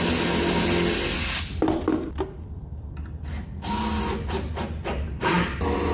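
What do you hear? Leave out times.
A cordless drill driving screws into a wooden cabinet in many short bursts, the motor starting and stopping each time.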